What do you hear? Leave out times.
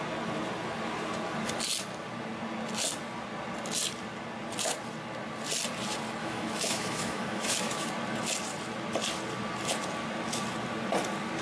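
Chef's knife chopping through a bunch of leafy herb stems on a plastic cutting board.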